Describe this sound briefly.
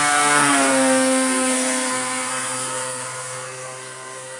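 Radio-controlled Hangar 9 Ultra Stick model plane with an O.S. GT15 single-cylinder two-stroke petrol engine turning a 14x8 wood propeller, running as the plane takes off and flies.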